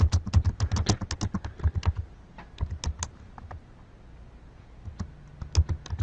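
Typing on a computer keyboard: a quick run of keystrokes for about two seconds, then scattered single keystrokes with pauses between them.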